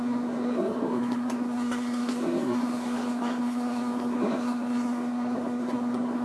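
Tokyo Metro 02 series subway car standing at a station platform. Its onboard electrical equipment gives a steady, even hum, with a few faint clicks scattered through.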